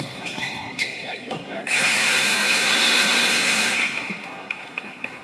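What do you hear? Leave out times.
A basketball bouncing on a hardwood gym floor, with players' voices and footfalls echoing in the large hall.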